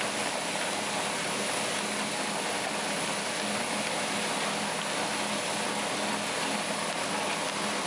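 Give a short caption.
Single-shaft shredder running under load, its rotor shredding a lump of waste material in the hopper: a loud, steady, dense mechanical noise with an even hum underneath.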